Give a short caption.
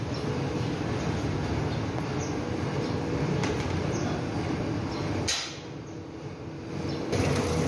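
Steady mechanical noise of a PVC pipe extrusion line running, with a constant hum underneath.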